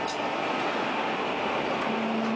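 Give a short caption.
Factory noise at a horizontal hydraulic riveting clamp as a steel truck frame rail is worked through it.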